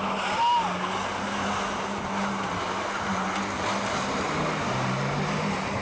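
Engines of banger-racing cars running around the oval, heard over crowd noise. A brief high squeal comes about half a second in, and the engine notes rise and fall near the end as the cars change speed.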